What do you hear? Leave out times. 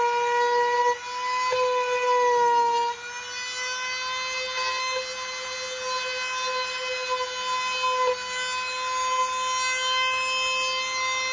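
High-speed power tool motor running with a steady, high-pitched whine.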